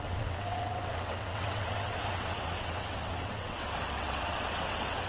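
Steady low rumble in the pause between foghorn blasts, with a brief faint tone from the horn about half a second in.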